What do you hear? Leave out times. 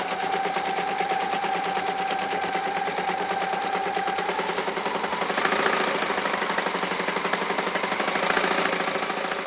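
Frister Rossmann Cub 4 electric sewing machine running at speed, its motor giving a steady whine under the fast rattle of the needle as it stitches through thick denim.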